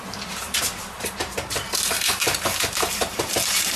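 Scissors snipping through plastic cling film stretched over a plate, with the film crinkling: a quick run of short clicks and rustles, several a second, starting about a second in.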